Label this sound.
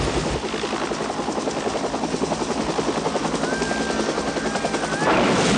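helicopter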